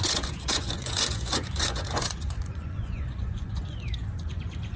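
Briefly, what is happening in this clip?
Virginia opossum chewing its food.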